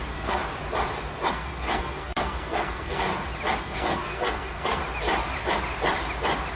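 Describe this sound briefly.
Romanian steam locomotive 131 060 working hard under load, its exhaust beating out loud, regular chuffs.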